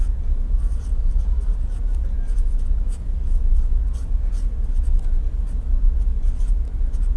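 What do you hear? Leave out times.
Marker pen writing on paper: a run of short strokes and small taps of the nib as figures are written. Under it is a steady low hum.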